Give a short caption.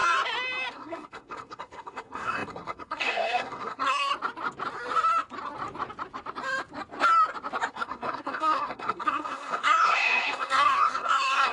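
A flock of chickens clucking, with many short calls overlapping throughout. These are hens settling in on their roosts for the night.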